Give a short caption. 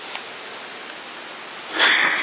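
Grooming scissors snipping hair around a dog's face.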